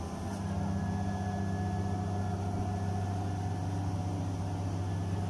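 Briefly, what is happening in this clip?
Diesel engines of tracked Kubota rice combine harvesters running steadily under load, one combine towing another out of deep mud on a cable.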